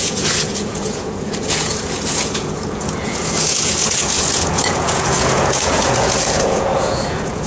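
Thin plastic packaging crinkling and rustling with scattered clicks as it is handled, busiest about three and a half to six and a half seconds in.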